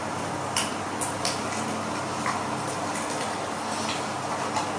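Young macaques eating green vegetables by hand: a few sharp little clicks and crunches of chewing and handling food, over a steady background hiss.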